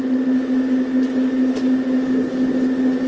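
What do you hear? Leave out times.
A steady, loud machine hum holding one fixed pitch with higher overtones, unchanging throughout.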